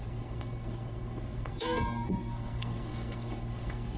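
A single sharp clink with a short ringing tone about two seconds in, followed half a second later by a softer knock, over a low steady hum.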